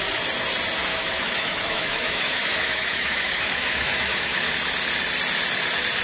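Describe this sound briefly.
Home-made vertical bandsaw sawmill running steadily, its band blade cutting lengthwise through a waru gombong log to make planks.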